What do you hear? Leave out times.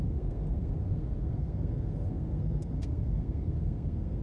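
Steady low rumble of a moving vehicle.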